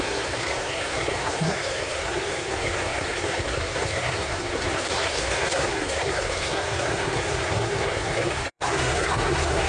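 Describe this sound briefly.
Shallow stream running and trickling over a small spill of leaves and stones.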